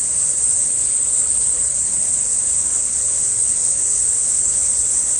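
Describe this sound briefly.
Cicadas droning in a steady, high-pitched summer chorus, over a steady low background rumble.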